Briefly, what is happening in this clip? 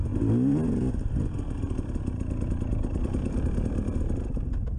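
A 250 cc enduro dirt bike's engine revving up and down over and over as the rider works the throttle on a rough trail, with the bike clattering over the ground.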